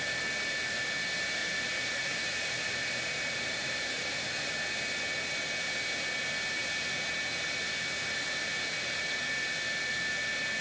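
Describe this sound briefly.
F-104 Starfighter's J79 turbojet running steadily at idle, a loud even rush with a constant high whine over it.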